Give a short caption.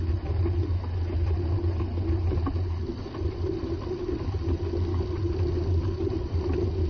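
Mini metal lathe running steadily, a low motor hum with a higher drone from the drive as the chuck spins.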